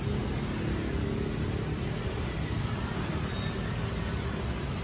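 Street traffic: a steady low engine rumble from vehicles idling and moving close by.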